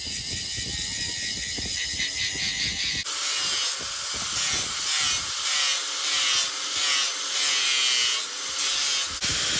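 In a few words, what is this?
angle grinder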